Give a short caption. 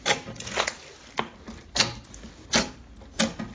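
Hands kneading and poking a large mass of glitter slime mixed with beads and foam pieces, making sticky squishes and sharp irregular clicks and pops.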